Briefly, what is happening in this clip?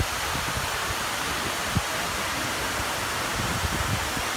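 Water cascading steadily down the granite walls of the 9/11 Memorial's reflecting pools, a constant waterfall rush.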